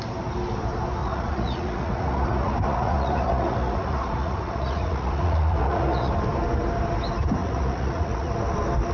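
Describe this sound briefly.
Steady outdoor background: a low rumble and hiss, with faint short high chirps scattered through and a few light clicks.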